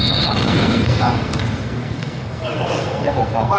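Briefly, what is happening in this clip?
Indoor basketball game: a basketball bouncing on a hardwood court, with players calling out to each other, echoing in a large sports hall.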